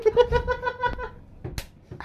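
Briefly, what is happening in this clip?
Laughter: a quick run of evenly spaced 'ha-ha' pulses.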